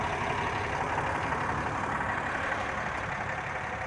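6.7-litre Cummins diesel idling steadily, a low pulsing rumble that fades slightly near the end.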